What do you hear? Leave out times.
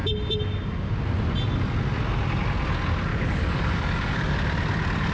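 Motorcycle engine running under way, with wind rushing past.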